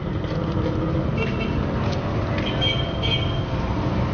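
Street traffic noise: a steady rumble of passing cars and motorcycles, with a couple of brief high tones about one and a half and three seconds in.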